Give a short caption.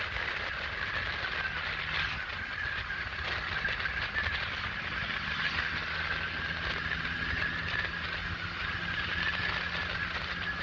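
Scooter engine running steadily at road speed with a wavering whine, over road and wind noise.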